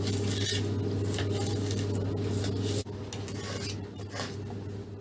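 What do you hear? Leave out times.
Kitchen knife cutting raw lamb belly on a plastic cutting board: scattered slicing rasps and light taps of the blade on the board over a steady low hum.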